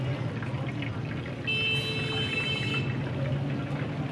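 Fish sizzling and bubbling in deep frying oil over a low steady rumble, while a vehicle horn sounds twice: a long toot about one and a half seconds in and a short one near the end.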